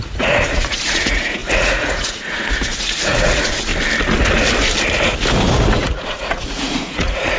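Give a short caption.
Mountain bike rolling down a rough dirt trail: tyres running over dirt, roots and rocks, with a continuous irregular clatter of knocks and rattles from the bike.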